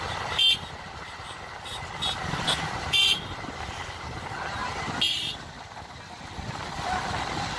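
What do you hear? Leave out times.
Road traffic going by.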